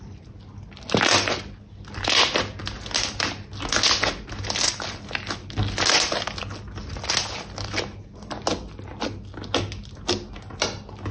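Slime being squeezed and kneaded by hand, making a string of short crackling, crunchy squishes that begin about a second in and come roughly one or two a second.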